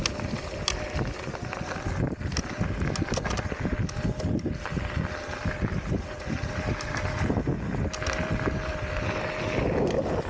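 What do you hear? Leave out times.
Wind buffeting the microphone and the rattle and knocking of an off-road electric scooter riding fast over a bumpy dirt forest trail.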